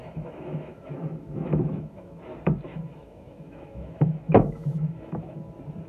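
Close-miked eating of Caesar salad with romaine lettuce and croutons: irregular chewing and crunching. A few sharp clicks of a fork against the bowl come through, the loudest about four and a half seconds in.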